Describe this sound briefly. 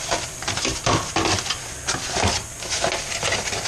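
Plastic and card retail packaging of bike parts being handled and laid out on a table: crinkling and rustling with short knocks as packs are set down.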